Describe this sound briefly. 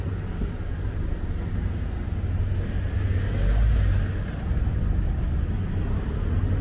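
City street traffic: a steady low rumble of engines and road noise.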